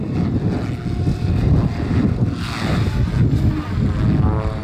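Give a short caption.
Goblin RC helicopter's rotor blades whooshing as it swoops low past.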